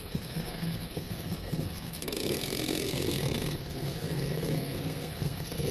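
Small stepper motors from salvaged DVD drives buzzing as they step the pen plotter's axes, with a louder, hissier stretch of about a second and a half near the middle.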